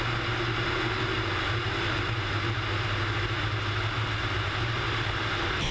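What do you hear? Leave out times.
Wind and road noise on a camera mounted on a car moving at highway speed, over a steady low engine drone.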